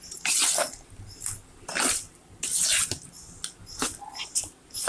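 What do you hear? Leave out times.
Hand squelching and mashing soft cooked rice with thick curd in a steel bowl: an irregular run of short wet smacks and clicks with a few longer squishes.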